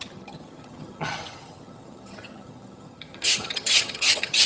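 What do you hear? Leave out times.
Metal clicking and rattling of hand tools and a new four-barrel carburetor being fitted onto the intake manifold. A few light clicks and a short scrape come first.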